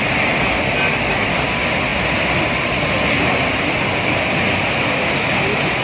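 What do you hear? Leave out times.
Steady rush of the Tegenungan waterfall pouring into its pool.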